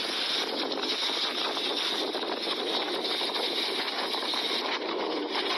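Storm wind blowing across a phone's microphone: a loud, steady rush of noise that starts suddenly.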